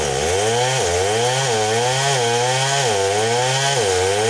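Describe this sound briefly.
Two-stroke chainsaw cutting into a tree under load.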